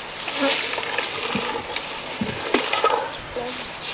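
Flies and other insects buzzing steadily, with scattered crackling and rustling.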